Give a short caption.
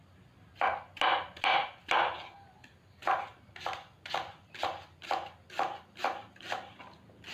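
Kitchen knife chopping fresh taro stems on a wooden cutting board.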